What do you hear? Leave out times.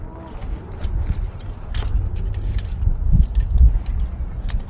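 Metal climbing gear, carabiners and protection on a harness, clinking in scattered short chinks over a low rumble.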